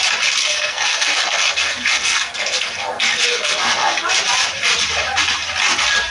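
Scissors snipping through a paper dress pattern: a faint, steady run of crisp cuts, about three a second, with paper rustling.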